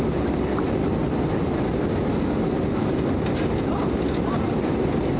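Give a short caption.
Airbus A320 cabin noise in the climb: the engines and the airflow past the fuselage heard from inside the cabin as a steady, low rush, unchanging throughout.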